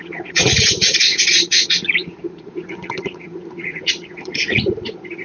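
Budgerigar nestlings cheeping softly in a nest box, with one loud raspy burst lasting just over a second about half a second in, followed by short scattered chirps.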